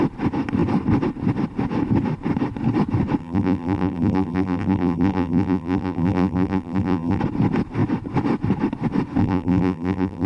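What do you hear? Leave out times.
Wind and handling rumble on a hand-held action camera's microphone while running: a steady, uneven rumble with many quick jolts in loudness.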